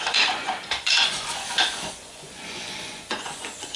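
Scattered soft clicks and rubbing of hands handling a small plastic cooling fan and its wires at a 3D printer's hotend, with a quieter stretch in the middle.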